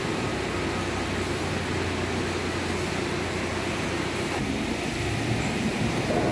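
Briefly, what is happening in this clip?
Sawmill log-handling machinery running: a powered roller and chain conveyor carrying heavy logs, a steady mechanical rumble with a thin whine that comes and goes. A few knocks.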